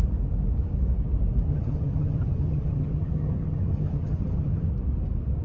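A car driving at speed: steady low rumble of tyres on the road and the engine.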